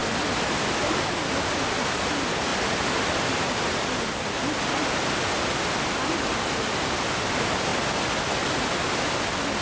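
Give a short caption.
Loud steady hiss like static on the recording, with a woman's voice faintly audible beneath it.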